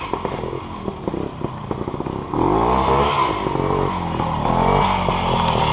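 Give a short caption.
Classic trials motorcycle engine being blipped and revved as the bike picks its way through a section, its revs rising and falling repeatedly.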